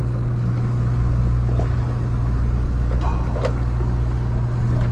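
Sportfishing boat's engine idling with a steady low hum, with a few light knocks on deck.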